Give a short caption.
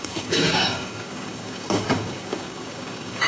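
Metal ladle knocking and clinking against a metal wok: a few separate knocks, some with a short metallic ring.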